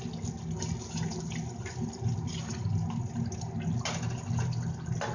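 Green peas simmering in a thin, watery masala in a steel pot while a spoon stirs through the liquid, with two sharp knocks of the spoon against the pot about three and a half and four and a half seconds in. The peas are being cooked soft in added water.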